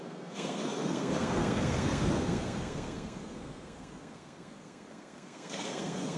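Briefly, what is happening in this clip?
Ocean surf breaking and washing up a sandy beach, swelling and fading with each of several waves.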